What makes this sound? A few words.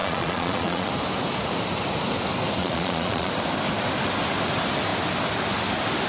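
rushing noise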